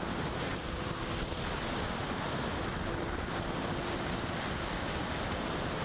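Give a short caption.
Loud wind rushing over the microphone of a camera on a Yamaha FZ1 motorcycle at road speed.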